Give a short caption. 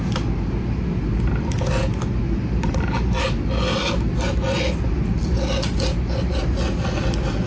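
Rotary cutter rolling through folded swim fabric on a cutting mat, in a string of short strokes as it is pushed along the pattern edge.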